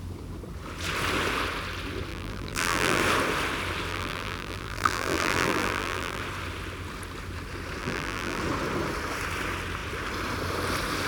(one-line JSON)
{"title": "Staten Island", "date": "2012-01-09 16:37:00", "description": "waves and boats. parabolic microphone", "latitude": "40.64", "longitude": "-74.17", "altitude": "2", "timezone": "America/New_York"}